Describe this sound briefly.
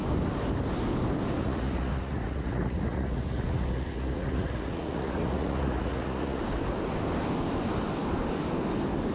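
Ocean surf washing on a beach, with wind buffeting the microphone in a loud, steady rumble.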